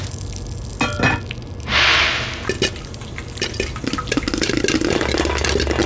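A glass lid clinks onto a frying pan and a short hiss follows. Then popcorn kernels start popping in the covered pan, a few pops at first, coming quicker and thicker toward the end.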